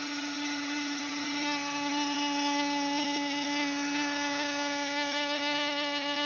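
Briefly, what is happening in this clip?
DeWalt plunge router running at full speed and cutting ambrosia maple along a template: a loud, steady high whine whose pitch wavers slightly as the bit takes wood.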